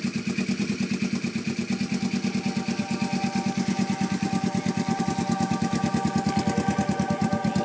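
Yamaha XS400 bobber's air-cooled parallel-twin engine idling through short, heat-wrapped open exhaust pipes, with an even pulsing beat, running for the first time after winter storage.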